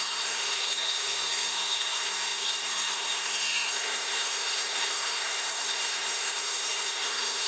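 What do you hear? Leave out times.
Evolution R185 CCSL 185 mm TCT circular saw cutting a long straight line through a sheet of OSB: the motor and blade hold a steady pitched whine over the hiss of the blade chewing through the wood.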